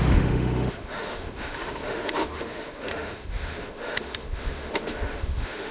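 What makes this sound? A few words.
vehicle engine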